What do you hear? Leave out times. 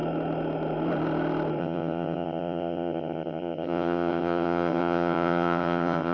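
Suzuki Gixxer 150's single-cylinder four-stroke engine running under way.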